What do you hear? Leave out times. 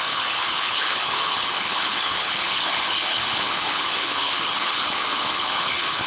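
A band sawmill's blade runs steadily through a pine timber, sawing off a thin plank with a continuous hiss.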